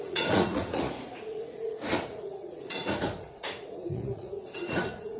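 Steel slotted spoon clinking and scraping against a steel kadai and plate as fried pakoras are lifted out of the oil, in scattered knocks about a second apart.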